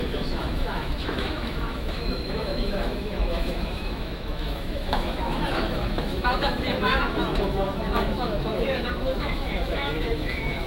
彰化車站, Taiwan - To the station platform
walking in the Station, From the station hall to the platform
31 January 2017, 19:18